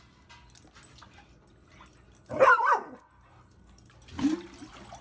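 A dog gives a short, wavering whine-bark about halfway through, with a lower, shorter vocal sound about a second and a half later.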